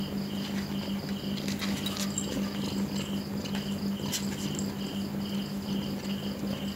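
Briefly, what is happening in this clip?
Crickets chirping in steady rhythm: two trains of short, evenly spaced chirps, one higher-pitched than the other, over a steady low hum.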